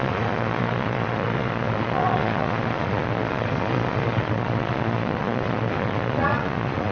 Cinco de Mayo urban cookout
a Cinco de Mayo celebration and cookout in an urban neighborhood